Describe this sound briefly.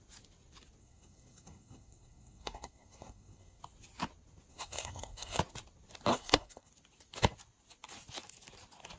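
Slime squeezed and kneaded by fingers, giving off irregular sharp pops and clicks.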